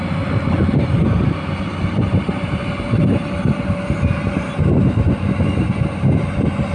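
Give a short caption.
Hydraulic excavator's diesel engine running under load with a steady whine as it lifts concrete sheet piles on a sling.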